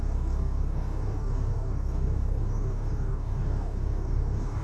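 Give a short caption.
Hürlimann XA 606 tractor engine running steadily while it pulls a Pöttinger Hit 54N rotary tedder turning hay, a low rumble with the tedder's working noise. The sound changes abruptly several times.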